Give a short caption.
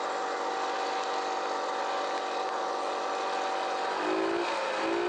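Arctic Cat mini bike's small engine running steadily while riding.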